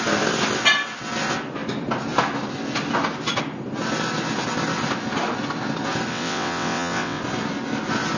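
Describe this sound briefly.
Metal-working factory floor noise: a steady machinery hum with scattered metal knocks, clanks and rubbing as aluminium ladder parts are handled at a welding jig.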